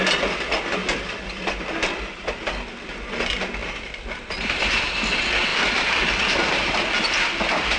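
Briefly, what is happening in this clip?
Railway freight wagons rolling along the track, wheels clattering over the rail joints with many irregular clanks and knocks.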